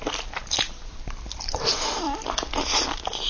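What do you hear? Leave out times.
Biting and chewing of pan-fried buns with crisp browned bottoms: irregular crunchy bites and wet chewing.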